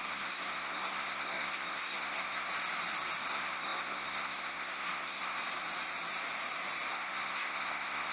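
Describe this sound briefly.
Steam locomotive letting off steam in a loud, continuous hiss that holds steady without a break.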